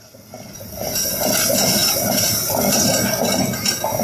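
Wooden spoon stirring a bubbling curry in a clay pot on the stove: a steady wet scraping and sizzling that starts about a second in.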